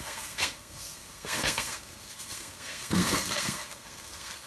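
Handling noise: a few scattered soft knocks and rustles, the loudest about three seconds in.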